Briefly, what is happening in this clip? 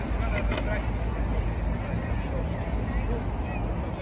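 Outdoor park ambience: indistinct voices of people around, over a steady low rumble.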